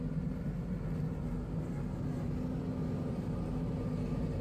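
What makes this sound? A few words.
backhoe loader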